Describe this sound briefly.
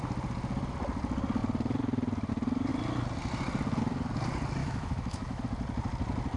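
2007 KTM 450 EXC single-cylinder four-stroke enduro engine running under load, its revs rising and falling with the throttle, with a few brief knocks over rough ground.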